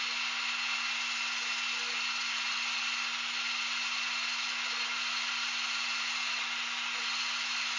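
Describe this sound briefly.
Metal lathe running steadily at about 570 RPM with a constant whine, while its parting tool cuts a groove into a 1¼-inch metal bar to part off a piece.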